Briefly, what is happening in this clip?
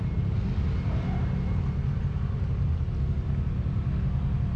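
Side-by-side UTV engines running under load as the machines crawl over a rock pile and up a dirt slope.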